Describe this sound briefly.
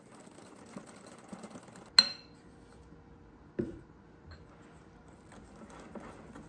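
Wire hand whisk stirring thick batter in a glass bowl, with scattered knocks and clinks of the whisk against the glass.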